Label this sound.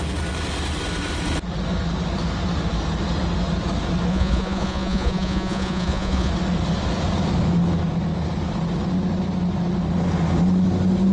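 truck engine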